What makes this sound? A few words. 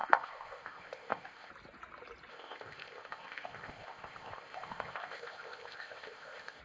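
splash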